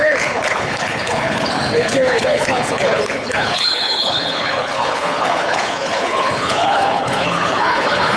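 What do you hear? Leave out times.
Echoing gymnasium sound of a youth basketball game: spectators and players talking and calling out, with a basketball bouncing on the hardwood.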